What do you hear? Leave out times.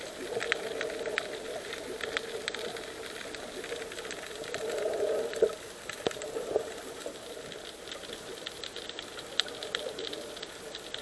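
Underwater sound picked up by an action camera in its waterproof housing: a steady, muffled water rush with scattered crackling and a few louder knocks.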